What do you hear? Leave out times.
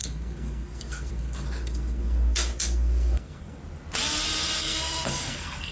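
Hand tools working on the metal housing of an old Hitachi rotary hammer drill motor as its carbon brush caps are unscrewed and the brushes are pulled out.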